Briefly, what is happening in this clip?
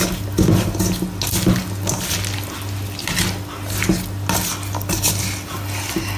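A spoon stirring and tossing shredded cabbage and carrot with flour in a stainless steel mixing bowl: irregular scrapes and clicks against the metal.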